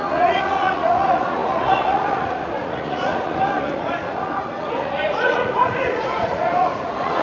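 Footballers shouting and calling to each other on the pitch, short overlapping cries over the steady murmur of a small crowd.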